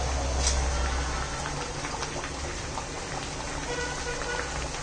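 Sweet pumpkin puris (gharge) deep-frying in hot oil in a kadhai on medium heat: steady sizzling and bubbling, with many small crackles.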